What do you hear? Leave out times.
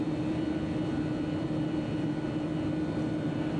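Boeing 737-400's CFM56-3C1 turbofan engines at climb power, heard from inside the cabin: a steady drone with a strong low hum and several steady higher tones over the rush of air.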